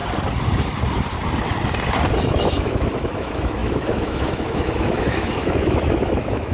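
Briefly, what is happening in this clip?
Motorcycle riding through busy town traffic: a steady mix of engine, tyre and wind noise with passing vehicles, and a few short high beeps or horn toots.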